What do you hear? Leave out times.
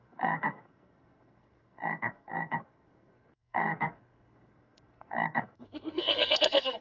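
A run of farm animal calls.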